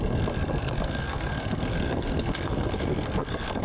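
Wind buffeting the microphone over the rush of water along the hull of a sailing yacht under way, with a steady high-pitched whine sounding through it.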